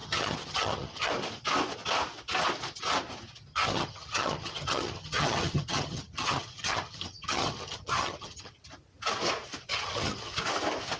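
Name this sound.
shovel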